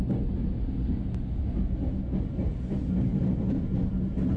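Train running over yard tracks, heard inside the driver's cab: a steady low rumble and hum, with a few faint clicks of the wheels crossing rail joints and points.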